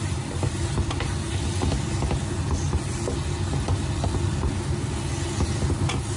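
Wooden spatula stirring thick, simmering potato masala (poori masala) in a nonstick kadai, with scattered short clicks of the spatula against the pan over a steady low hum.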